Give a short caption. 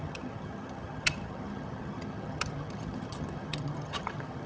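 Soft clicks of a laptop's keys and touchpad over quiet room tone.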